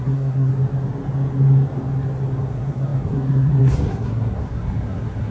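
Steady drone of propeller aircraft engines from a formation of three planes passing overhead. There is a sharp click about four seconds in, after which the drone is weaker.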